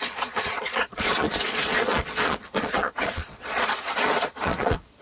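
Cardboard toy box and its plastic-wrapped tray of toy trains being handled on a table: irregular rustling and scraping, with a louder knock near the end.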